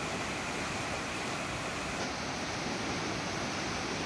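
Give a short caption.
Swollen floodwater of the Saraswati river rushing and churning around stone temple pillars: a steady, dense rush of turbulent water.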